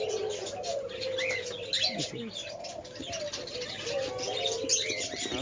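Diamond doves cooing, several birds overlapping into a continuous low, wavering coo, with a few short higher chirps. Scattered light clicks and rustles come from the birds and the cardboard box being handled.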